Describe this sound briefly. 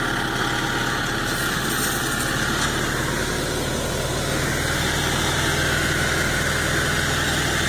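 Tractor engine running steadily as it pulls a trailed boom crop sprayer that is spraying, with an even hiss over the engine sound.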